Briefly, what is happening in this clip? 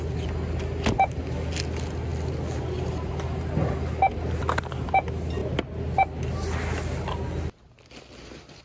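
Checkout scanner beeping as items are scanned.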